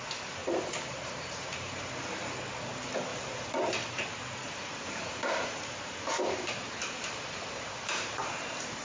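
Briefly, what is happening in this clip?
Scattered metallic clinks and knocks of a wrench working at a stubborn oil drain plug, about eight in all.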